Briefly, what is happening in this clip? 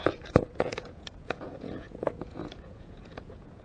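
Irregular clicks and scrapes as a green shore crab's legs and claws scratch and tap on an underwater camera housing.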